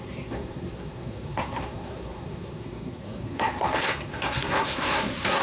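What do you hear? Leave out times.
A few sharp taps and knocks of a plastic paint cup and bottle being handled on the workbench.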